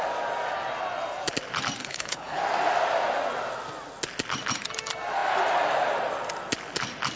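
Small-bore .22 biathlon rifles firing in quick succession: sharp single cracks from two shooters on the range, the shots interleaved irregularly. Crowd noise rises and falls in three swells as the targets are hit.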